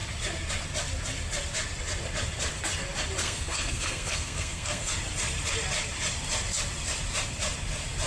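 Bulleid West Country class steam locomotive working slowly into the station, its exhaust chuffing evenly at about three beats a second over a steady hiss of steam. A low rumble of wind on the microphone runs underneath.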